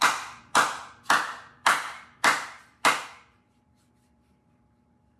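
One person clapping hands slowly and evenly, about seven claps roughly half a second apart, each ringing out briefly. The clapping stops about three seconds in.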